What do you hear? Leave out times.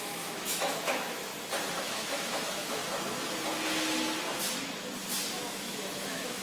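Akira-Seiki RMV700 vertical machining center running behind its enclosure, with coolant spraying and a steady machine hum broken by occasional sharp clicks and knocks.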